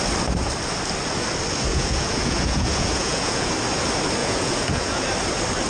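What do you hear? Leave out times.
Steady rush of whitewater rapids pouring over rocks.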